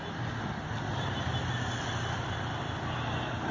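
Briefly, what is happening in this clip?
ATV (quad bike) engine running as it rides along a dirt track.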